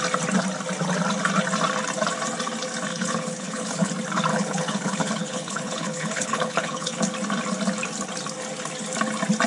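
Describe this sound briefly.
Water rushing from a purge hose into a bucket of water, splashing and sputtering unevenly as air is bled out of a hydronic boiler system; the spurting and bubbling show there is still a lot of air in the system. A steady hum sounds underneath.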